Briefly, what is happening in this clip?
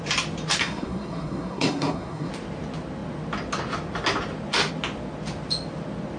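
Irregular sharp clicks and clacks of metal camera-support gear being handled: quick-release clamps and tripod heads snapping on and off and parts set down on a tile floor. A faint steady hum runs underneath.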